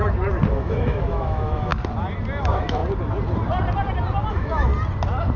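Players' voices calling across an outdoor softball field over a low rumble, with one sharp crack about one and a half seconds in, typical of a bat hitting a slowpitch softball, and a few fainter clicks after it.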